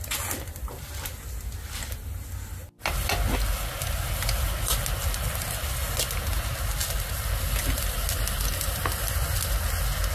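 Tomato sauce bubbling and sizzling in a frying pan over a wood fire, with scattered sharp pops. The sizzling is quieter at first and louder after a short break about two and a half seconds in.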